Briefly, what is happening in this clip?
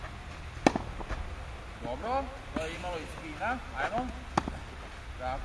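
Tennis ball struck by a racket.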